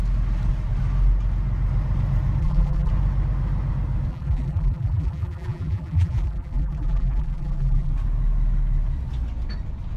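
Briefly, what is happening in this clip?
Onboard running sound of a Mitsubishi Fuso Aero Star (KC-MP747) diesel city bus: a steady, deep engine drone with scattered rattles and knocks from the cabin.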